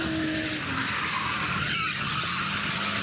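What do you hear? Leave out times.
A 600-hp drift car's engine revving hard, its pitch rising and falling again and again through each slide, with tyres squealing and scrubbing under it. It starts abruptly a moment in.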